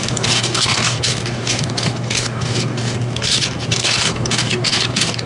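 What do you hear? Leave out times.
A paintbrush scrubbing and dabbing paint onto crinkled paper and cardboard.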